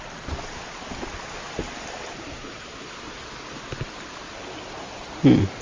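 Shallow rocky mountain stream running, a steady rush of water over stones, with a few light knocks and a short voice sound near the end.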